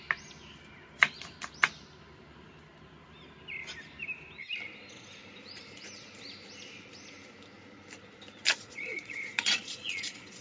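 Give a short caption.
Steel cleaver slicing a red onion on a wooden cutting board.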